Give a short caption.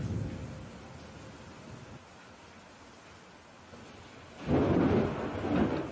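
Steady rain with thunder.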